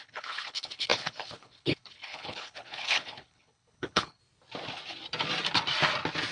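Paper instruction sheets and a model kit box being handled and shifted: uneven rustling and light knocks, with a sharp tap about three and a half seconds in and denser rustling near the end.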